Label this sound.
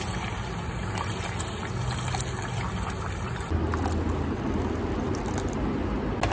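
pouring water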